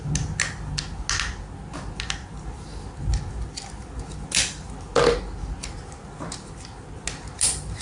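Scattered plastic clicks and taps of a mobile phone being opened by hand, its back cover and battery unclipped and handled. The two sharpest clicks come about four and a half seconds in and near the end.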